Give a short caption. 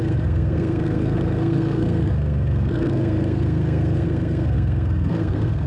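Yamaha Raptor 700R sport ATV's single-cylinder four-stroke engine running at riding speed, its pitch rising and easing with the throttle.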